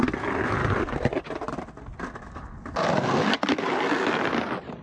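Skateboard wheels rolling over rough concrete, a continuous rumble broken by many short clacks; about three seconds in the sound changes abruptly and rolls on.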